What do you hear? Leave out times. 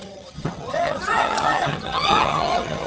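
Men's voices calling out over the ground fight.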